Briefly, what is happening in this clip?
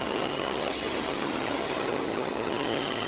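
NYC Subway R62A train cars pulling into a station, with a steady rumble and clatter of wheels on the rails and several brief high wheel squeals as it slows.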